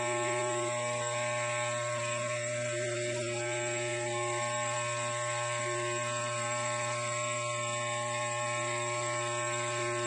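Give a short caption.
Pneumatic air scribe buzzing steadily as its needle chips concretion rock away from a fossil crab's shell.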